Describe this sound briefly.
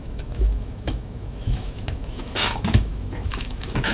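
Foil trading-card pack wrapper torn open and crinkled by hand.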